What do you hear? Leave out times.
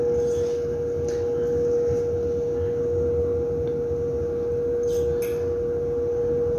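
A steady single-pitched hum, like electrical equipment running, with a few faint ticks as a plastic Petri dish is handled.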